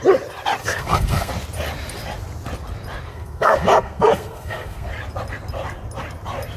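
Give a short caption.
Dogs barking in short clusters.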